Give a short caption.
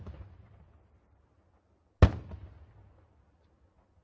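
Daytime aerial fireworks shells going off.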